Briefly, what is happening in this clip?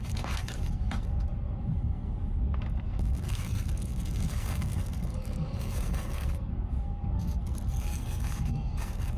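Clear plastic film crinkling as it is peeled off a boxed sushi meal, in several irregular bursts of crackling, over a steady low rumble.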